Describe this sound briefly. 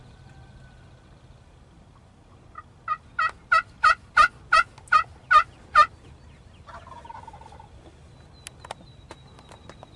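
Wild turkey calls.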